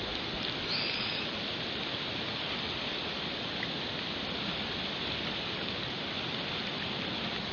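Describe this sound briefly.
Steady hiss of open-air lakeshore ambience.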